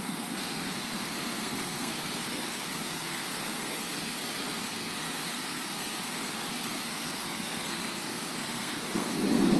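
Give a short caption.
Heavy rain falling steadily in a thunderstorm.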